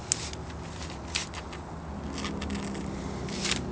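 Pre-mask being peeled slowly off a wet-applied vinyl window decal, giving scattered crackles and ticks as the sheet lifts away from the glass, the sharpest about a third of a second in.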